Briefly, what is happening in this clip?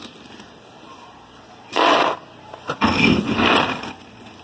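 Dry dog food being scooped and poured in several short noisy bursts.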